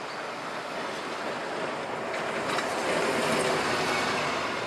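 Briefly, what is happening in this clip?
City bus driving past close by.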